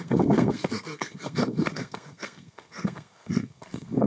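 A man's wordless yells and heavy panting in short, repeated bursts close to the microphone, the loudest yell about half a second in.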